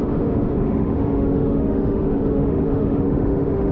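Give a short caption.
Aprilia RSV4 RF's V4 engine through an SC-Project CRT full exhaust, cruising at near-steady revs.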